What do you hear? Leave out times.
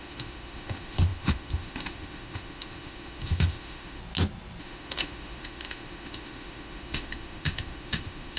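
Scattered clicks and knocks of a plastic stamp positioning tool and card stock being handled on a desk.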